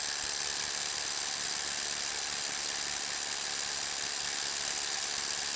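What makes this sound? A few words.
rotary hammer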